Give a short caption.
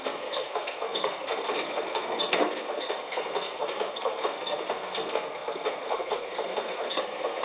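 Sewing machine running steadily at speed, its needle stitching rapidly.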